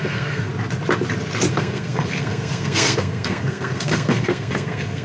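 A steady low mechanical hum, with scattered short clicks and rustles of handling over it.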